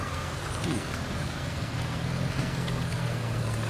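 Car engines running as a line of cars drives slowly past one after another, a steady low hum that swells a little about halfway through as a car nears.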